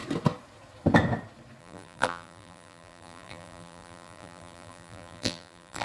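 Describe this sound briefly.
Spoon and spice containers clinking and knocking against a nonstick cooking pot as spices are added.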